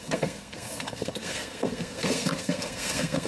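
Old serpentine belt being worked out by hand around the engine pulleys and fan shroud: rubbing with a scatter of light knocks and clicks, about half a dozen spread irregularly.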